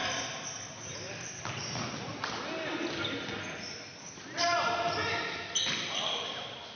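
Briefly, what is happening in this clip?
Live game sound of basketball in a large gym: a ball bouncing on the hardwood court, with indistinct shouting and talk from players and bench.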